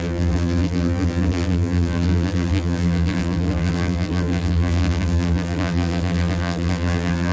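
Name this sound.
wheel loader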